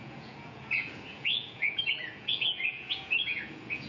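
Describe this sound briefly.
Red-whiskered bulbuls singing in their cages, several birds giving short, rapid phrases of chirping notes in repeated bursts.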